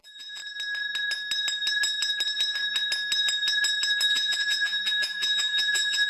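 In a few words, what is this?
handbell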